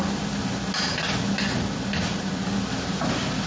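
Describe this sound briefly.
Onion, chili and other shawarma fillings frying in oil in a pan: a steady sizzle, with irregular clicks and scrapes as a spatula stirs and taps against the pan.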